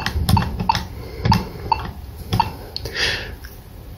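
Number keys on an Avaya J139 desk phone's keypad pressed one at a time as a phone number is typed in: six short, sharp clicks over about two and a half seconds.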